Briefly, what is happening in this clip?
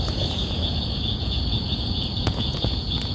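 A steady chorus of night insects, a continuous high trill that never lets up, over a low steady rumble. A few sharp clicks stand out.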